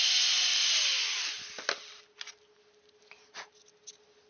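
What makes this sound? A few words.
drill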